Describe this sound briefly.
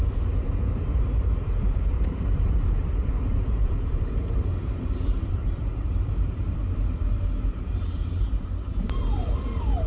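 Steady low rumble of road and engine noise inside the cabin of a Volkswagen Polo GT on the move.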